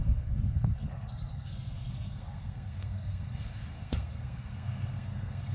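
Outdoor ambience: a steady low rumble on the microphone, with a small bird twice singing a quick series of high notes that step down in pitch. A single sharp click comes just under four seconds in.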